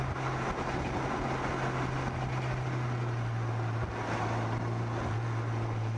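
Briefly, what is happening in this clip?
A car's engine running at steady revs on the move, over road and wind noise.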